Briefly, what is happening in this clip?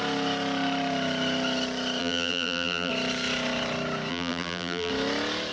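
Audi S6's 4.2-litre V8 screaming at high revs through a burnout, its tyres spinning in the smoke.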